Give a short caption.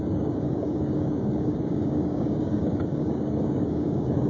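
Car driving at steady speed on a paved road, heard from inside the cabin: steady engine and tyre noise with a low, even hum.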